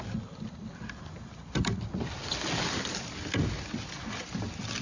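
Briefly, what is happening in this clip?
A weathered wooden garage door being unlatched and pulled open by hand: several sharp knocks and clanks.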